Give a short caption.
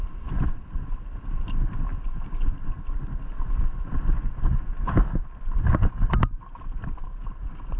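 Electric bike rolling over a gravel path: the tyres crunch and the bike rattles and knocks over the stones, over a low rumble of wind on the microphone.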